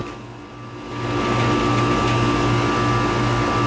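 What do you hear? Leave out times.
An outdoor air-conditioner condenser unit runs, its fan motor and compressor giving a steady hum with a regular pulsing rattle. The rattle is blamed on a loose screw in the unit's cabinet.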